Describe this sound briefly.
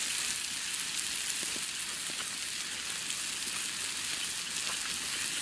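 A pot of salted, vinegared water at the boil with yabbies cooking in it, making a steady hiss and bubbling.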